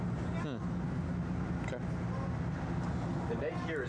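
Steady low rumble of a Washington Metro rail car standing still, its onboard equipment running, with brief voices over it.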